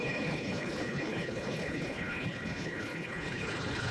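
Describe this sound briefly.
DJ class diesel-electric locomotive hauling passenger carriages past, with a long steady multi-note horn held over the train's rumble for most of the pass.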